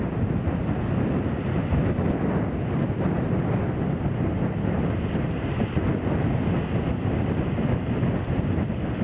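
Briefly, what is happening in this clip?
Storm wind buffeting the microphone over a steady rush of a very rough sea and water washing over the road.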